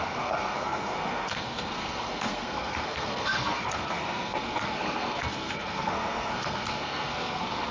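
Computer keyboard keys pressed one at a time, about a dozen separate clicks at uneven intervals over a steady background hiss.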